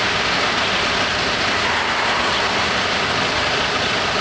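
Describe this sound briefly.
Road traffic: cars and a van driving past one after another, each rising and fading.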